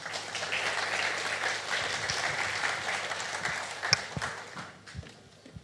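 Audience applauding, dying away after about five seconds, with a sharp knock about four seconds in.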